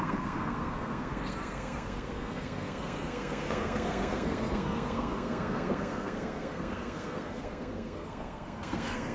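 Street traffic noise, a car passing on the road alongside: a steady rushing that swells in the middle and eases off near the end.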